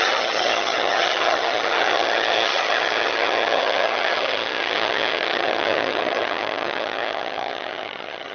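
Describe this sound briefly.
Boeing 747-400 jet engines at takeoff power during the takeoff roll, growing louder as the jumbo approaches and passes.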